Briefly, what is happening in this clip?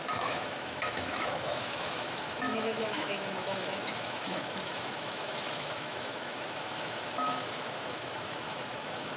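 Vegetable slices deep-frying in hot oil in a pot, a steady sizzle.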